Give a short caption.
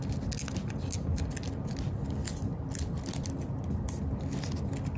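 Sheet of origami paper being folded and creased by hand: scattered crisp crackles and ticks of the paper, a few of them louder, over a faint steady low hum.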